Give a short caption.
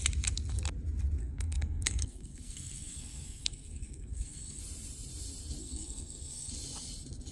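A small plastic packet crinkling and fine granules pouring into a tiny plastic cup, with dense crackling and rustling.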